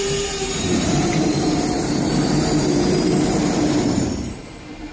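ATC CNC router running: high-pitched whines from the spindle and drives slide in pitch over a louder rushing mechanical noise, which cuts off about four and a half seconds in.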